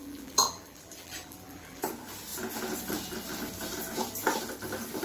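A metal ladle stirring moong dal as it roasts in ghee in a metal kadai: a sharp clank about half a second in, another near two seconds, then a steady run of scraping and clinking against the pan.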